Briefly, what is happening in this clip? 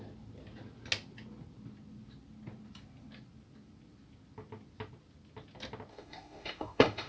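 Plastic clicks, taps and knocks from a Kyocera DK-150/DK-170 printer drum unit as its parts are handled and fitted together, scattered irregularly.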